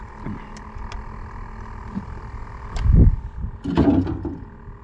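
Handling noises around a landing net holding crappie: a few light clicks, a low thump about three seconds in and a short rustling scuff about a second later, over a faint steady hum.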